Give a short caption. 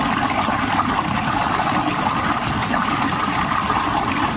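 Stream water rushing and splashing over rocks, an even, unbroken noise.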